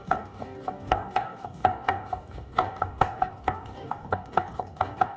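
Chef's knife thinly slicing a lemongrass stalk on a wooden chopping board: a quick, even run of knife strikes on the board, about three to four a second.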